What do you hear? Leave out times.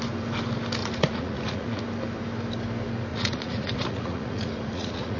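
Eating sounds: chewing and small crackles and clicks as fried chicken is picked from paper boxes and bitten. Under them runs a steady low electrical hum.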